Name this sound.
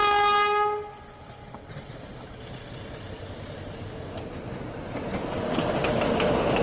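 diesel locomotive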